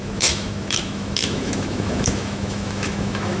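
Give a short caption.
Plastic cable ties handled and threaded through small holes, with scattered light clicks and taps.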